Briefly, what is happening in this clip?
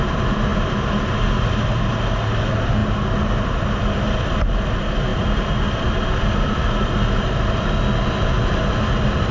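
Heavy wind noise on the microphone of a Yamaha MT-09 ridden at speed, with the bike's inline-three engine running steadily underneath and shifting slightly in pitch.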